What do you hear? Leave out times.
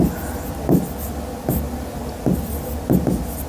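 Marker pen writing on a whiteboard: a run of short, irregular taps and strokes as numbers are written out.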